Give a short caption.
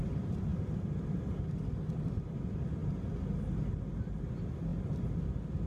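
Airbus A319 jet engines at takeoff power, heard inside the cabin: a steady, loud, low rumble as the airliner rolls down the runway and lifts off.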